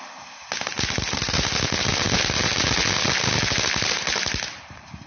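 Phantom Fireworks Golden Pine Forest fountain spraying with a steady hiss, then about half a second in breaking into loud, dense crackling, its crackle effect, for about four seconds. It drops back to a quieter hiss with a few scattered pops near the end.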